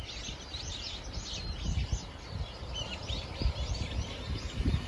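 Small birds chirping busily, many short high chirps in quick succession, over a low, uneven rumble.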